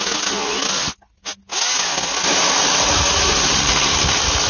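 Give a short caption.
Electric chainsaw cutting through a log.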